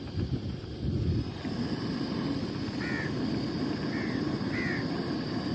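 A crow cawing three short times in the second half, over a steady low background rumble.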